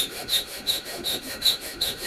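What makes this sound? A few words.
hacksaw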